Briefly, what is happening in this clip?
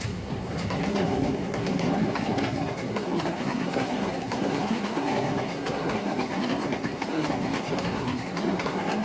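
Passenger train running on the rails, its wheels clattering over rail joints.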